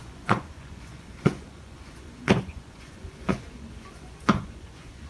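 Hands clapping in a slow, steady rhythm, about once a second, six claps in all.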